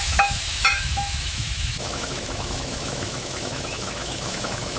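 Pork meatballs dropped one after another into boiling tomato broth, four short plops in the first second and a half, then the broth bubbling steadily at the boil.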